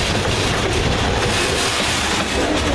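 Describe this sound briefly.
Covered hopper cars of a freight train rolling past close by: a steady rumble of steel wheels on rail, with light clicks as the wheels pass over the joints.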